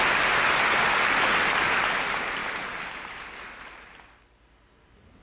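Audience applause, steady at first and then fading away, gone by about four seconds in.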